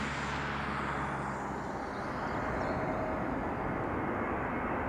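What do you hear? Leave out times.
Airbus A330 airliner's twin jet engines at takeoff power through the takeoff roll and climb-out. The sound grows steadily louder.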